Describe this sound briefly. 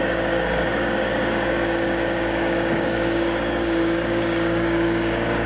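Kubota four-cylinder diesel engine of a 2008 Bobcat S300 skid steer running steadily.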